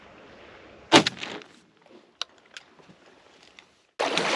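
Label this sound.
shotgun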